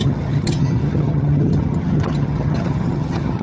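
Footsteps on grass and dirt with rustling handling noise from a hand-held phone: a few irregular soft thuds, about half a second to a second apart.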